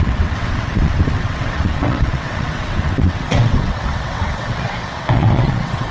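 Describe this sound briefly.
Diesel engine of a lorry-mounted crane running, with workers' voices in the background and occasional sharp knocks as the load is handled.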